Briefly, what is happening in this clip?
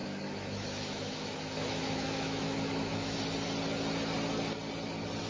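Small motor running steadily, a droning hum whose pitch drifts a little.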